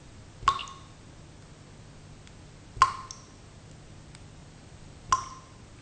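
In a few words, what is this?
water drip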